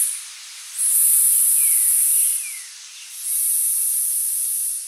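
Cicadas buzzing, a very high-pitched shrill drone in phrases about a second and a half long separated by short pauses, three times, each phrase a little quieter than the last.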